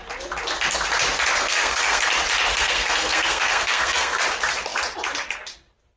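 Audience applauding: scattered claps swell into full applause about a second in, then stop abruptly near the end.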